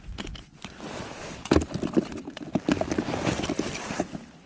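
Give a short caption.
Handling noise.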